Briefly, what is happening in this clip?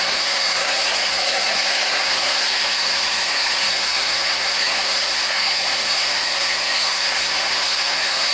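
Countertop blender running steadily at speed, blending milk with cooked amaranth, oats and strawberries: an even motor whine with a steady high tone.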